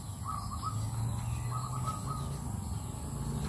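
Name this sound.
bird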